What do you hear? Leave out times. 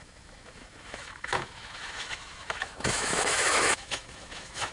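Snowboards scraping over packed snow and sliding onto terrain-park boxes and rails. Several sharp clacks of a board hitting the box or rail come through.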